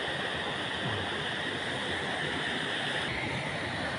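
A small waterfall of spring water running down a rocky ravine: a steady rushing hiss.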